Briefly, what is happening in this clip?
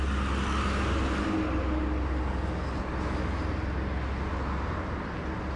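Road traffic on a busy road: a steady rumble of engines and tyres.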